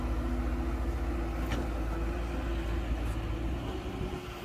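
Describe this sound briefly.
Heavy diesel engines of an excavator and dump truck running steadily, with a few sharp knocks.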